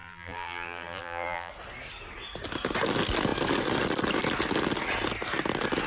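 Water splashing and pattering onto a broad banana leaf, a dense spatter of drops that starts about two and a half seconds in and keeps on.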